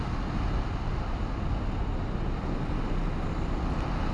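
Wind and road noise rushing over the microphone of a KTM 390 Adventure motorcycle at riding speed: a loud, even rush, heaviest in the low end, with no clear engine note showing through.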